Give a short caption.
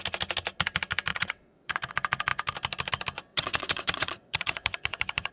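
Typing on a Motospeed CK101 tenkeyless mechanical keyboard with Otemu Red linear switches: fast runs of keystrokes in four bursts with short pauses between them. The bottom-out clack is a little deadened.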